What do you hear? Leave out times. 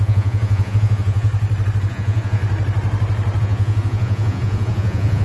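Yamaha YZF-R25's parallel-twin engine idling steadily, heard close at the exhaust.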